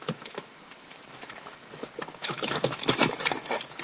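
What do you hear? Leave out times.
Plastic bag of hamster food crinkling and rustling as it is handled, in two spells of crackling.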